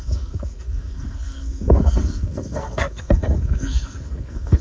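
Handling noise from a phone camera being moved about: a low rumbling thud with several sharp knocks and thumps, the loudest about two seconds in and two close together near the end.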